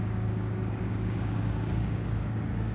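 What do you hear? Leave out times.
Heavy diesel engines of a dump truck and a small bulldozer running steadily with a low hum.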